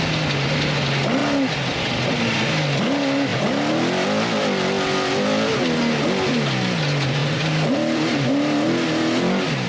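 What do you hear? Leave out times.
Trophy truck race engine heard from inside the cockpit at speed, its revs rising and falling again and again with throttle and gear changes, over a steady rush of tyre and road noise.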